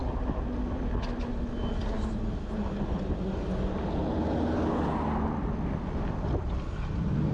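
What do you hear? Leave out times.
Road traffic passing on the street alongside, heard through a steady wind rumble on the microphone of a moving e-bike.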